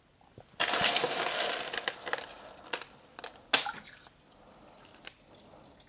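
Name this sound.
gravel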